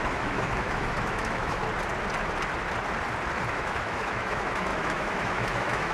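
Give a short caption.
Large concert-hall audience applauding steadily in an ovation at the close of a piano concerto.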